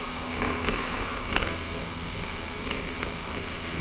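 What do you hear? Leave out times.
A person chewing a communion wafer.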